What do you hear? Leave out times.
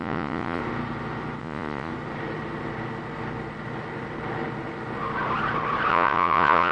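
Car engine running and growing louder.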